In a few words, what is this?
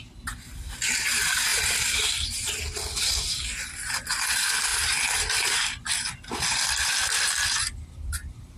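trowel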